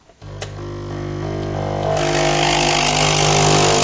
Nespresso coffee maker machine, Krups Essenza Mini XN1108.21 model, Recorded with a Zoom H2n.
coffeemachine, coffeemaker, coffee-maker, nespresso, coffee-machine